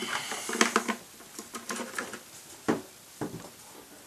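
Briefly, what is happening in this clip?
Irregular light clicks and rustles of handling: the aileron servo lead plugs are being pushed together and the wires worked in a small room.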